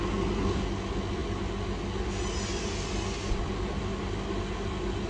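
Hot air rework station blowing steadily, a continuous hum with an airy hiss, while a regulator is desoldered from a laptop motherboard. A brief higher hiss comes about two seconds in, and there is a sharp click near the end.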